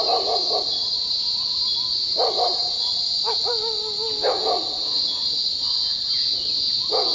草楠, 埔里鎮桃米里, Nantou County - Early morning
Early morning, Cicadas sound, Bird sounds, Dogs barking
Zoom H2n